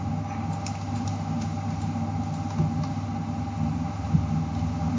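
Scattered light clicks from a computer keyboard and mouse, spaced irregularly over a steady low hum.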